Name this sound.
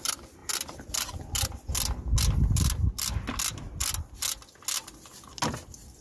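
ratchet spanner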